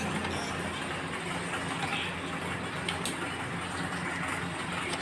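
Steady low hum and hiss of kitchen background noise, with two faint clicks about two and a half seconds in.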